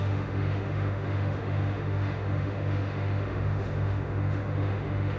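A steady low machine hum, with faint stirring noise from a wooden spoon working melting butter caramel in a frying pan on a gas stove.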